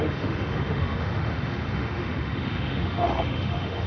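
A faint voice on a phone call, heard through the phone's speaker, speaking briefly near the start and again about three seconds in, over a steady low rumble of background noise.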